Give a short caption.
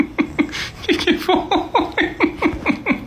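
A man laughing hard.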